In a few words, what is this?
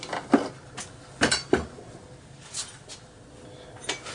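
impact wrench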